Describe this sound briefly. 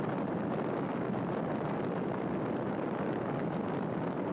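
Steady wind rush over the microphone of a moving motor scooter.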